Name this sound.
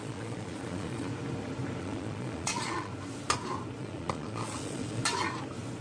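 spatula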